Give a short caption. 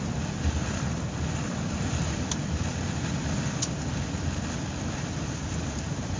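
City bus driving at road speed, heard from inside the cabin: a steady low rumble of engine and tyres.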